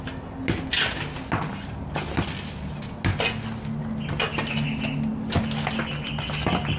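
Chunks of broken concrete rubble knocking and clattering as they are pulled out of an opened concrete tomb by hand and dropped: about seven separate sharp knocks. A steady high trill runs under them from about halfway.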